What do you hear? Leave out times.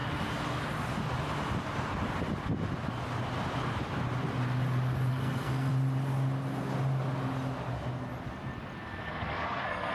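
Airbus A320 jet airliners on landing approach.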